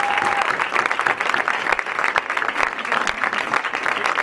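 Audience applauding after an award is announced, with a held whoop that ends about half a second in.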